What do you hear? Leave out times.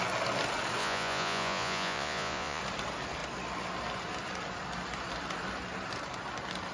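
Lionel 2055 Hudson O-gauge model steam locomotive being started.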